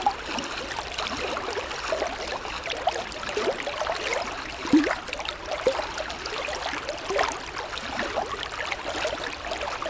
river Drava, Loka, Slovenia - soft white bubbles